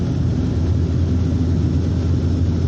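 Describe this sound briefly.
Cabin noise inside a Bombardier Q400 turboprop airliner on approach with its landing gear down: a steady low propeller hum over a wash of engine and air noise.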